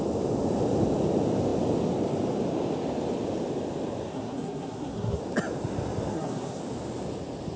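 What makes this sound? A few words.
ocean surf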